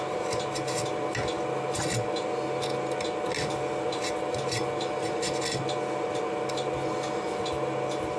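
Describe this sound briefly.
Small scattered clicks and scrapes of a half-millimetre drill bit worked by hand through solder-filled holes in a circuit board.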